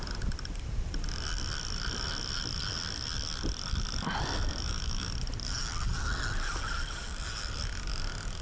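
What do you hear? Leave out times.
Wind rumbling on the microphone in an open boat, with a few light knocks from the boat and fishing gear and a faint steady high whine.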